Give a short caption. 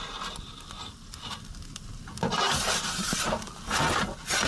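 Metal pizza turning peel scraping and clinking against the floor of a charcoal/wood-fired pizza oven as a pizza is slid onto it and turned, in many irregular scrapes and knocks.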